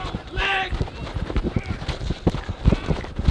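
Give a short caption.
Referee's whistle.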